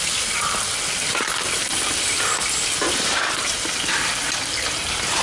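Meat sizzling on a hot grill plate, with several sharp clicks and scrapes of a utensil against the metal, the loudest about a second in.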